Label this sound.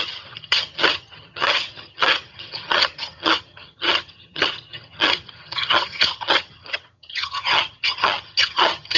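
ice chewing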